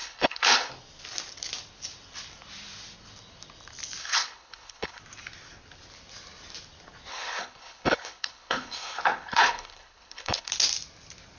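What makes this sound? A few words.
table saw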